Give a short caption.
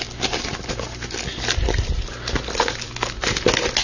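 Clear plastic shrink-wrap being torn and crumpled off a Magic: The Gathering Double Masters VIP Edition pack: a string of sharp crackles and snaps.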